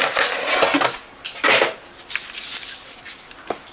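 Cardboard and paper box contents being handled: rustling with a louder rustle a little under halfway through and a few light clicks and knocks near the end.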